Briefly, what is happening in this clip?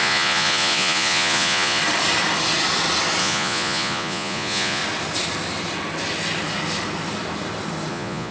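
Thin rice-and-coconut neer dosa batter sizzling as it is poured onto a hot tawa.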